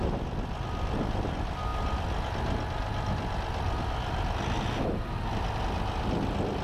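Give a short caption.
Caterpillar D8T crawler dozer's diesel engine running close by.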